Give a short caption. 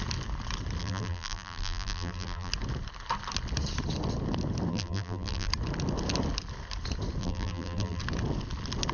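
Wind rumbling on the microphone, with many small clicks and knocks scattered throughout.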